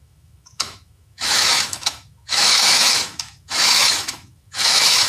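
A single click, then four short spells of hand-cranking a LEGO Technic plastic gear train, each under a second, rattling as it spins a LEGO Power Functions M motor used as a dynamo.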